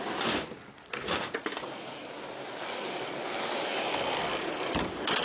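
BMX bike rolling over a concrete skatepark, with a rolling noise that builds up, and sharp metallic clacks and knocks as the bike hits the ramp, twice early on and twice near the end.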